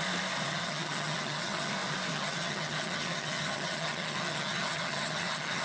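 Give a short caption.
Mercury two-stroke outboard motor running steadily in a water test barrel.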